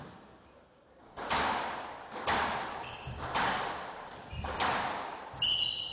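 Ricochet rally: the ball is struck and cracks off the court walls about once a second, each hit echoing in the small enclosed court, and a shoe squeaks briefly on the wooden floor near the end.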